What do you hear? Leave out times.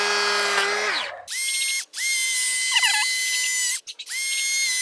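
Milwaukee M12 brushless 2-inch cordless planer spinning up to a steady high whine while planing a shallow rabbet along a board edge.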